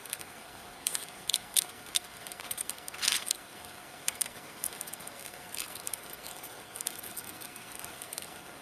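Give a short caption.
Scattered light clicks, taps and rustles of hands handling parts at a pickup truck's tailgate.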